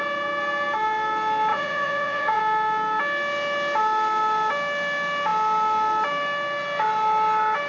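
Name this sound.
siren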